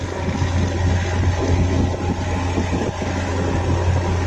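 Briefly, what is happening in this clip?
A boat's engine running with a steady low hum over a hiss of water, growing gradually louder.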